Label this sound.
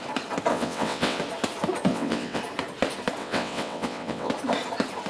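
punching bag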